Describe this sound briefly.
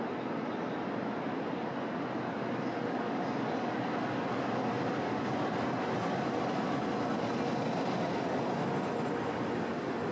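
Locomotive-hauled night train rolling slowly past along the platform.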